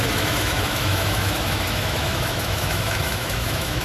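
Steady low hum and rumble of a grocery store's background noise, heard while a shopping cart is pushed along the aisle.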